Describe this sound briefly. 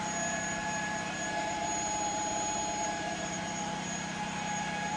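Small Tesla turbine with a 3-inch rotor spinning at high speed, loaded by a three-phase generator: a steady high whine made of several held tones over an even rushing hiss from the driving gas.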